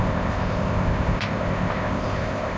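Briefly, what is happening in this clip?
Steady low hum of a room during a meal on the floor.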